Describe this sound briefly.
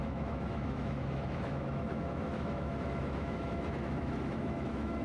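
EMD diesel-electric locomotives running with a steady, deep engine drone that holds throughout, along with the rumble of the train on the rails.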